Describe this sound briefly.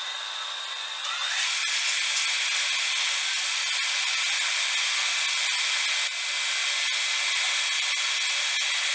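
Metal lathe turning a metal workpiece.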